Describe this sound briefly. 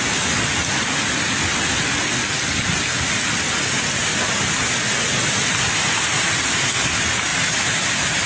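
Heavy typhoon rain falling steadily.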